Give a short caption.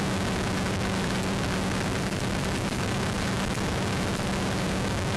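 Kawasaki KRR150's two-stroke single-cylinder engine running hard at steady high revs at speed. Heavy wind rush on the microphone lies over it.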